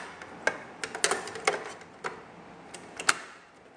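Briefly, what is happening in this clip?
Chrome plastic mirror cap clicking and knocking against the housing of a 2019-on Chevy Silverado/GMC Sierra side mirror as it is hooked on and pressed into place.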